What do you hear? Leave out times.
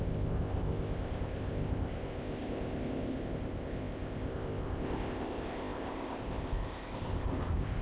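Surf breaking and washing up a pebble beach, swelling and falling as each wave comes in, with wind rumbling on the microphone.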